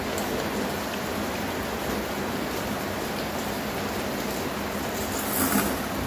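Steady hiss of rain, with a short slurp of noodles about five and a half seconds in.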